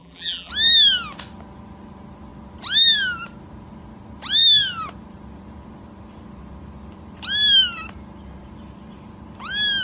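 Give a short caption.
A cat meowing repeatedly.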